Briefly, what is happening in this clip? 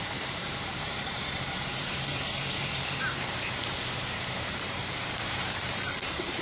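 Outdoor ambience: a steady low hum and hiss.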